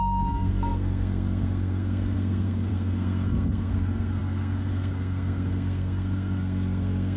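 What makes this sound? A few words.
car engine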